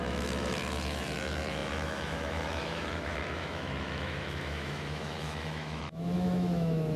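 A pack of racing superbikes passing on the track, many engines at high revs, their pitches sliding as they go by. About five and a half seconds in, the sound cuts abruptly to a louder, single steady engine note from a motorcycle on the start grid, which drops in pitch about a second later.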